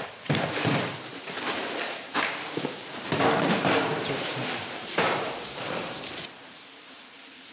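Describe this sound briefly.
White plastic crates being handled and stacked: bursts of clattering and knocking over splashing water.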